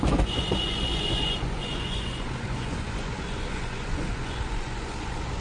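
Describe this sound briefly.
Steady low rumble of road traffic.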